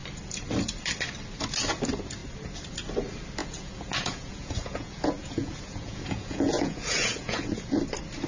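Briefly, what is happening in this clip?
Cooked king crab leg being picked apart by hand: irregular sharp clicks and cracks of shell as the meat is pulled out.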